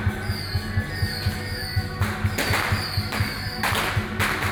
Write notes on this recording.
Firework, Traditional temple festivals, Binaural recordings, Sony PCM D50 + Soundman OKM II, ( Sound and Taiwan - Taiwan SoundMap project / SoundMap20121115-3 )